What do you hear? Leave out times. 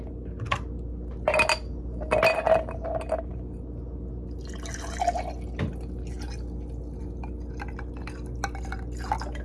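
Glassware and dishes being handled.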